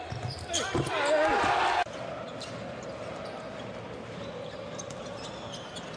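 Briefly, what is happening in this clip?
Basketball game sound in an arena.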